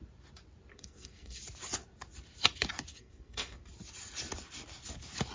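A stack of Pokémon trading cards from a just-opened booster pack being handled and slid against one another: faint rustling with a few short, sharp card snaps, the loudest about two and a half seconds in.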